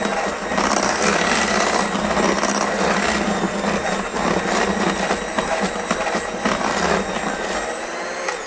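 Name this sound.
hand mixer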